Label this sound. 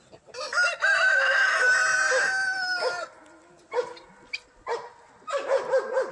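chicken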